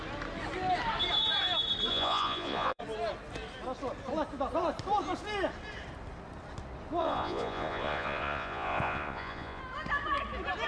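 Indistinct shouting of players and coaches across an outdoor football pitch, with a referee's whistle blown once for about a second, about a second in. The sound breaks off for a moment at an edit shortly after.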